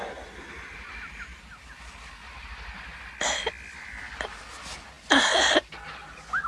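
A man's short throaty grunts and coughs as he strains on a toilet, then a long, wavering groan that starts near the end and is the loudest sound.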